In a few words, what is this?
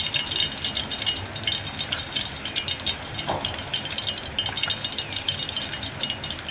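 frying oil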